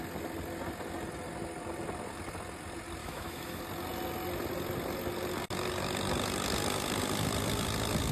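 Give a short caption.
Diesel tractor engine running hard at high revs, loud and steady.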